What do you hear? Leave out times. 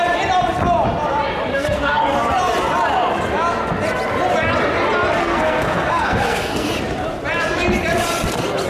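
Voices shouting continuously in an echoing sports hall.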